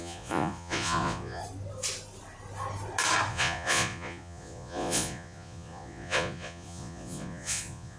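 Knocks and clatter of a plate-ware serving platter being set down on the counter and handled. The sharpest two knocks come about three and four seconds in, followed by lighter taps.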